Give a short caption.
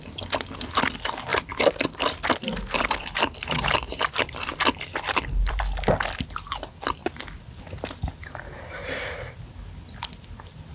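Close-miked eating sounds: wet chewing and smacking of spicy seblak, with meatballs and noodles in a thick broth. The mouth clicks come quickly, one after another, all through.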